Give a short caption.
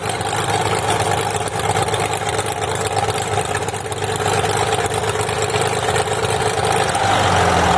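Cessna 210 Centurion's six-cylinder piston engine idling while the plane taxis, heard from inside the cabin as a steady drone.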